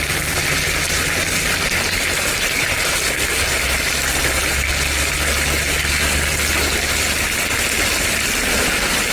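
Steady faint hiss with a low hum underneath.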